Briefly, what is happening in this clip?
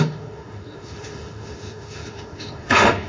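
Plywood table being knocked and jostled by hand.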